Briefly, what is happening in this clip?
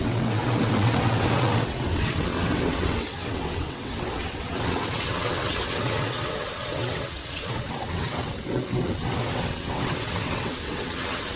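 Electric high-pressure plunger-pump car washer running, its motor giving a steady hum under the hiss of the water jet spraying.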